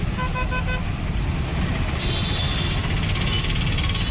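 Steady low rumble of road traffic from motorcycles and trucks held in a jam, with a vehicle horn giving four short beeps about half a second in.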